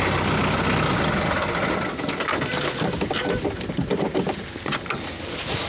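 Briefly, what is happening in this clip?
TYM T47 compact tractor's diesel engine running steadily, with a steady whine over it.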